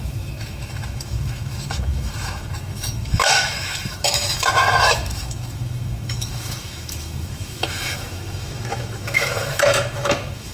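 Metal tongs clicking and knocking against a sandwich maker's plates and a ceramic plate as toasted sandwiches are lifted out. There are a few scattered knocks, the sharpest about nine and a half seconds in, over a low steady hum.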